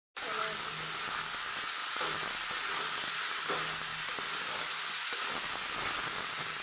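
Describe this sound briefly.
Potato and cauliflower pieces sizzling as they fry in oil in a pan, with a metal spatula scraping and knocking against the pan now and then as they are stirred.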